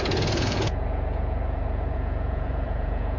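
Steel anchor chain rattling and clanking over the boat's bow roller. About a second in it cuts off abruptly, giving way to the steady low hum of the boat's Detroit Series 60 diesel engine.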